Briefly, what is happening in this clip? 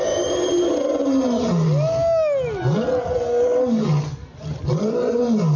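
A lion roaring in a series of about five long roars, each rising and falling in pitch.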